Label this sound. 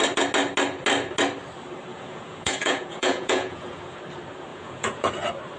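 spoon on pot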